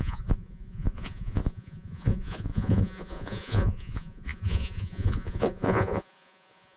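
Knocks and thumps of a fish and fishing gear being handled on a plastic sit-on-top kayak, over a low rumble. After a sudden cut, a short splash near the end as a released fish drops into the water.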